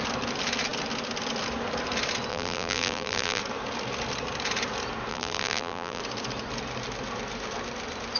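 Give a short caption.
Two-car KiHa 58-series diesel railcar train running across a steel truss bridge, its engines a steady drone.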